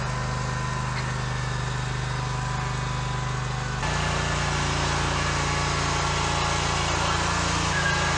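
Zero-turn riding mower engine running steadily as it tows a second mower on a chain. About four seconds in, the engine sound jumps a little louder and changes tone, and a high whine joins near the end.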